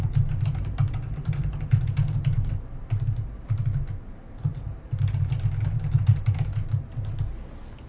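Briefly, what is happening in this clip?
Typing on a computer keyboard in quick runs of keystrokes, broken by a few short pauses.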